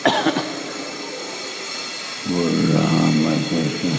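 A single cough about a quarter second in, over a steady hiss of recording noise. Near the end a voice begins a long, drawn-out call of 'jai'.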